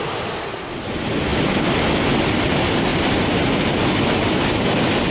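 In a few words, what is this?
waterfall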